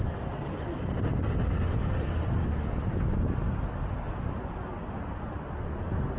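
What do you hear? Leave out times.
Road traffic: cars driving past close by.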